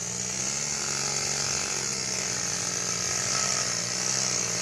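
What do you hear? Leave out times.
Small motorbike engine running as it drags a log.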